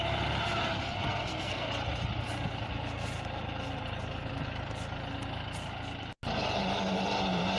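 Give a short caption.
Mahindra 265 DI tractor's three-cylinder diesel engine running under load while it pulls a disc harrow through dry soil.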